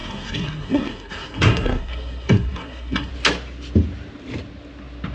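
Boots knocking on the steel steps and cab door of a wheel loader as someone climbs up to the cab, several separate clunks about a second apart over a low steady hum.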